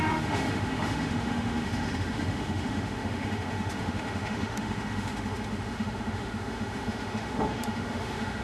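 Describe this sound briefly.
A DF7G diesel-electric shunting locomotive approaches with its diesel engine running.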